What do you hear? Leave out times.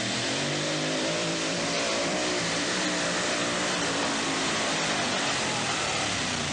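Super modified two-wheel-drive pulling truck's supercharged engine running at full power as it drags a weight-transfer sled under heavy load.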